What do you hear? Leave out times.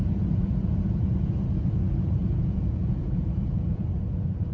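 Cabin noise of a Boeing 737-800 landing, heard from a seat over the wing.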